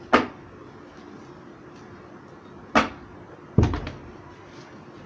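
Three sharp knocks as a small cardboard parcel is opened and handled on a table. The last, about three and a half seconds in, is a quick double knock with a low thud.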